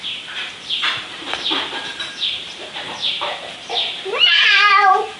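Birds chirping with many short, quick falling notes. About four and a half seconds in comes a much louder drawn-out wavering call, rising and then wobbling in pitch, and a second one starts near the end.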